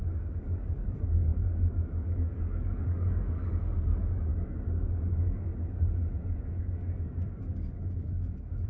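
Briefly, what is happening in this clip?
Steady low rumble of a car's engine and tyres, heard from inside the moving car.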